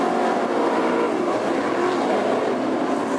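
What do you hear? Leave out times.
Several BriSCA F1 stock cars' V8 engines racing together, a dense continuous din with engine notes rising and falling as cars accelerate and lift through the bend.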